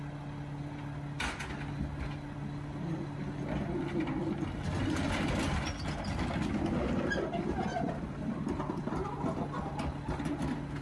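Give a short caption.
Mack LR rear-loader garbage truck.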